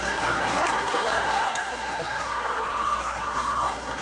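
Seated audience voices calling out and talking over one another, with a long drawn-out call about three seconds in and scattered handclaps, as applause dies down and picks up again.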